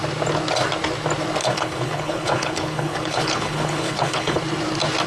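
Domestic sewing machine stitching slowly through two layers of fabric around a tight curve, with a steady low hum and a sharp click a little under once a second, with fainter ticks between.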